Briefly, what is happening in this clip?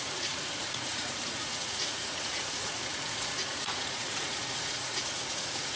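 Beef sizzling steadily in a hot skillet while it is stirred with a metal spoon, with a few sharp clinks of the spoon against the pan.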